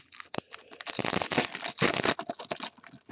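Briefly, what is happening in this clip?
A foil baseball card pack wrapper being torn open and crinkled by hand.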